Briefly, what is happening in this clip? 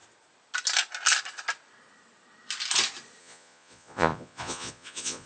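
Small clicks and taps of diecast and plastic model-car parts being handled.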